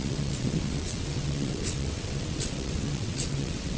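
Fingertips rubbing over a shaved scalp during a Thai head massage: faint, soft scratchy strokes a little more than once a second, over a low background rumble.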